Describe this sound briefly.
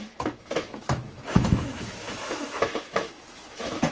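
A dog eating from a plastic slow-feeder bowl: irregular clicks and clatters all through as the food and the bowl knock about and the bowl is nudged along the floor.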